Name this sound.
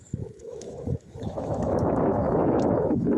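microphone noise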